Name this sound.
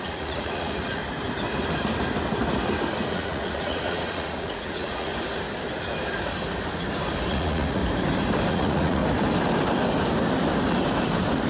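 freight train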